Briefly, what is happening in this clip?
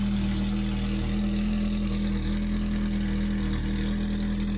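Motorcycle engine idling steadily through a Tokyo Tekkan exhaust.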